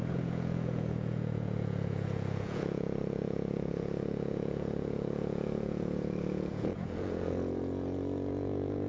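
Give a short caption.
Motorcycle engine accelerating hard through the gears. Its pitch climbs in each gear and drops back at each of several quick upshifts, over a low wind rumble.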